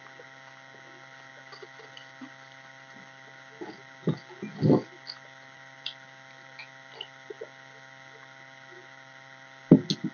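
Gulps of water drunk from a glass mug, and mouth sounds of eating, over a steady electrical hum. A sharp knock comes about nine and a half seconds in, as the glass is set down on the table.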